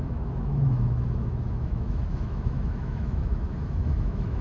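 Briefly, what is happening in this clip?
Steady road and wind noise inside a 2022 Honda Insight cruising with the sunroof open: a low, even rumble of tyres and air.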